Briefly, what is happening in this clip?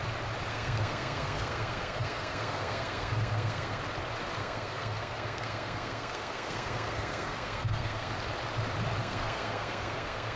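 Rough lake waves washing and breaking over a rocky shore around a beached canoe, with strong gusty wind buffeting the microphone.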